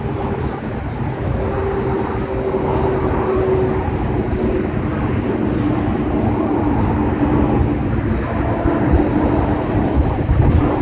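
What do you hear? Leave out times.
Insects chirring steadily, a fine pulsing buzz.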